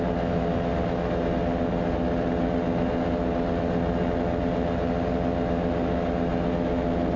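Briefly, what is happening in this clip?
Paramotor engine and propeller running steadily in flight, loud and even at a constant pitch.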